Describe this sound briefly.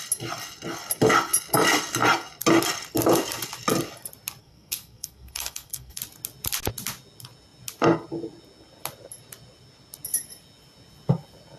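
Black peppercorns tipped from a steel spoon into a nonstick frying pan with a brief rattle.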